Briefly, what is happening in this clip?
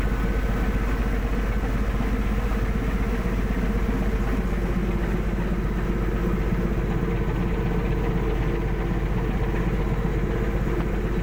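Fishing vessel's engine and deck machinery running: a steady low drone with a constant hum, with no change throughout.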